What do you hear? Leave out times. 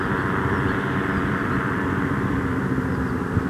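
Paramotor engine and propeller droning steadily.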